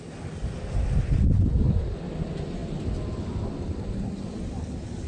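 Wind buffeting the microphone outdoors: a steady low rumble with a stronger gust from about a half to two seconds in.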